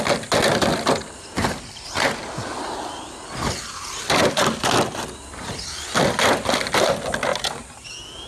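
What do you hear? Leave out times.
Kyosho Ultima SC6 1/10-scale electric short course RC truck running over ramps on asphalt: repeated sharp clacks and thuds as it lands, bounces and tumbles on the road. Short rising whines of its electric motor and tyre noise come between the impacts.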